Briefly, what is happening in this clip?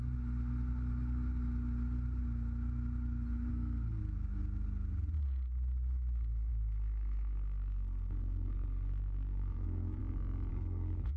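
Jet ski engine running steadily.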